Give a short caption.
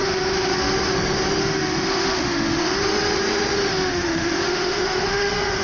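FPV hexacopter's brushless motors and propellers whining, heard from the craft's onboard camera.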